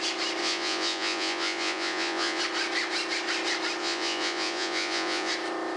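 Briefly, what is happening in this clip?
Electric belt sander running with a steady motor hum while wood is pressed against the belt, making a dense, fast rasping.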